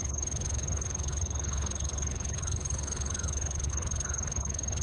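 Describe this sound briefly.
A steady high-pitched insect trill that does not break, over a low steady rumble, with a few faint short trills and chirps here and there.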